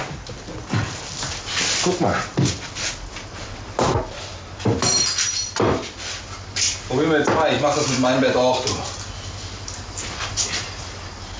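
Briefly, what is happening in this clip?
Repeated hard blows of a long-handled tool against a barred window frame, a string of separate knocks and thuds.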